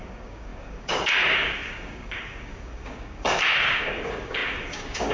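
A pool shot: the cue tip strikes the cue ball, which cracks hard into an object ball near three and a half seconds in, the shot played with a little too much power. An equally sharp double clack of balls comes about a second in, and a few lighter ball clicks follow the shot.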